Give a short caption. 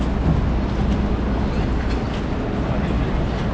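Busy city street ambience: a steady low rumble of passing traffic.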